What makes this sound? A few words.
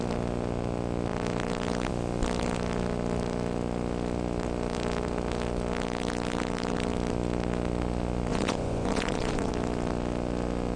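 hum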